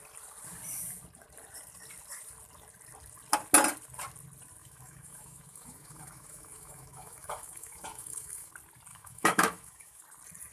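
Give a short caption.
Perforated metal skimmer ladle clanking and scraping against a wok while vegetables and mushrooms are stirred in a thickened sauce, over a steady sizzle.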